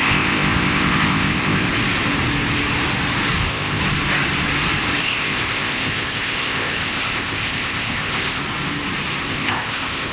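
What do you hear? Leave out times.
Paper-box roll die-cutting and stripping machines running steadily on a factory floor: a loud, continuous mechanical din with a steady low hum underneath.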